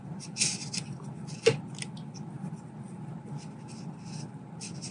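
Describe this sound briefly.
Hands rubbing and turning parts as a threaded air stripper is screwed down onto a carbon-fibre barrel tensioner tube, compressing its spring: intermittent short scraping and rubbing strokes.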